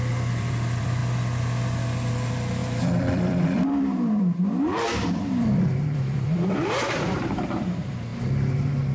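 Lamborghini Aventador LP700-4 Roadster's V12 engine idling steadily, then revved in several quick throttle blips from about three seconds in, each rising sharply in pitch and falling back to idle.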